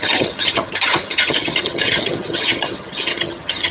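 Hand ratchet wrench clicking in a quick, steady run of strokes, several clicks a second, as it cranks the threaded rod of a coil spring compressor by hand, tightening it down on a front coil spring.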